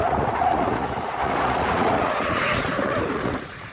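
Wind buffeting the microphone of a camera carried along at riding speed: a steady rushing rumble that eases off near the end.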